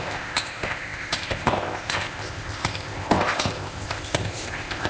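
Footsteps on dirt ground: irregular thuds about every half second to a second, over a steady low hum.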